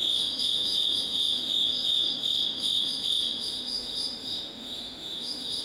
Seoul Arts Tunnel, ramp tunnel, bugs chirping in nice reflection
예술의전당 경사로 터널, 풀벌레